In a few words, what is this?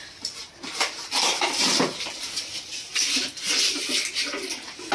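cookware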